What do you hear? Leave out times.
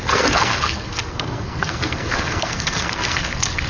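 Steady wind and river noise outdoors.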